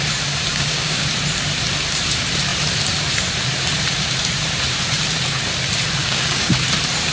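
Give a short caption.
Steady rain falling, with a few sharp taps now and then.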